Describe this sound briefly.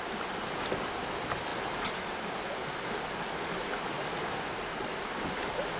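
Shallow river current rushing steadily over riffles and rocks, with a few faint ticks scattered through it.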